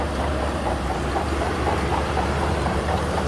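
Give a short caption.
Shantui crawler bulldozer's diesel engine running under load, with the rapid clatter of its steel tracks as it pushes sand.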